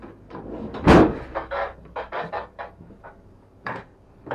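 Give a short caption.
Knocks and clatters inside a standing train's cab.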